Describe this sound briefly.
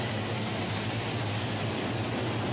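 French fries production line machinery, stainless-steel conveyor and its electric motors, running steadily: a loud, even mechanical din over a low, constant hum.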